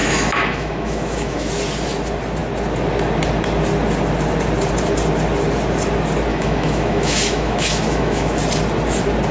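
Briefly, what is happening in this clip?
Plastic-gloved hands rubbing and rolling soft yeast dough into balls, a faint rustle and scrape over a steady background hum.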